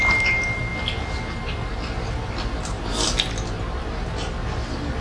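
Close-miked eating sounds: small wet mouth clicks and chewing, with a slurp from a small bowl about three seconds in. At the start, the tail of a bell-like ding fades out over the first two seconds.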